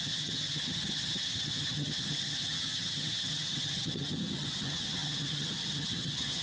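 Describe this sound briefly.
A chorus of insects gives a steady, high-pitched drone, with a low rustling noise that comes and goes beneath it.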